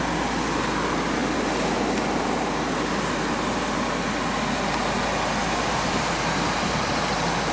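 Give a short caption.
Steady road-traffic and vehicle noise heard from inside a parked car's cabin.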